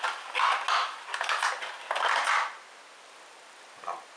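A kitchen knife's presentation box being handled: its insert lifted out and set down on a wooden table, with a few sharp knocks and scraping. The handling stops a little past halfway, with one small knock near the end.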